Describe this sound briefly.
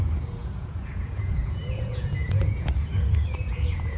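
Small birds twittering on and off in short chirps over a steady low rumble, with occasional soft rustles.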